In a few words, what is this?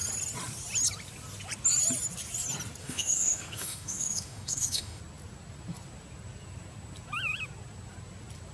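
monkey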